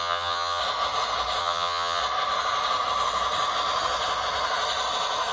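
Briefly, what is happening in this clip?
MTH HO scale DM&IR Yellowstone model steam locomotive's onboard sound system playing rapid, even steam exhaust chuffs as the model runs.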